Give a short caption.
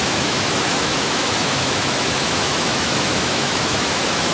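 A steady, even rushing noise that does not change, with no distinct events in it.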